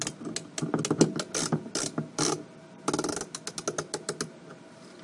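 Hand screwdriver tightening a screw in an RV door handle's metal mounting plate: two runs of quick clicks with a short pause between, then it goes quiet near the end.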